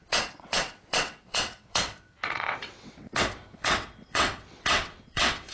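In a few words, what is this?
hammer on anvil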